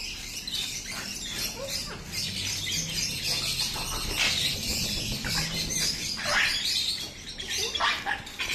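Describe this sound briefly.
African grey parrots fighting: wings flapping hard and feet scrabbling on wire cage mesh, with a few short squawks and chirps.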